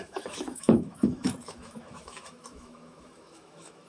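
A dog moving about during rough play, with a cluster of short knocks, scuffs and brief low sounds in the first two seconds, then quieter.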